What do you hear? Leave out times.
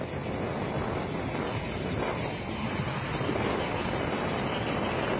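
V8 engines of classic Pontiac Trans Ams and other muscle cars running as they pull away one after another.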